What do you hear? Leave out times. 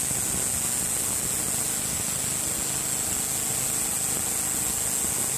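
Excell 3100 PSI gas pressure washer running steadily.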